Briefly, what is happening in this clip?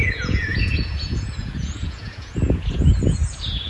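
Several songbirds singing in woodland.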